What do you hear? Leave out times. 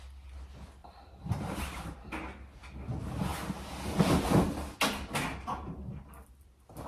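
Clothes being pulled out of a deep washing machine drum by hand and dropped into a laundry basket: rustling fabric with irregular knocks and bumps.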